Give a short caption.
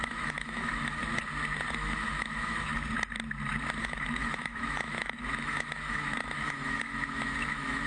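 Modified production speedway car's engine running hard at racing revs, heard from inside the cockpit: a loud, steady din of engine and wind with many small clicks and knocks.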